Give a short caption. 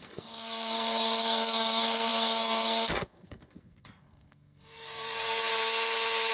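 A .50 cal rifle shot with an armor-piercing incendiary round hitting a running Homelite chainsaw.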